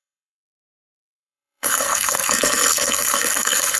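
Silence, then from about two seconds in, water running steadily from a pipe into a cattle stock tank.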